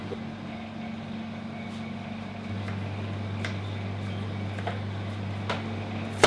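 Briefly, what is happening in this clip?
A kitchen knife slicing vegetables on a plastic cutting board: about a dozen irregular sharp taps of the blade on the board.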